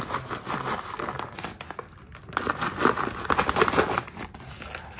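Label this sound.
spoon stirring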